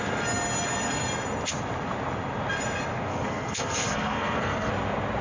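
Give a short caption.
Diesel freight train of autorack cars moving through a rail yard: a steady rumble with several short, high-pitched squeals from the train, two of them sharp.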